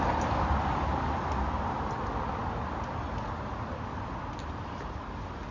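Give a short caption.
A road vehicle passing on the street.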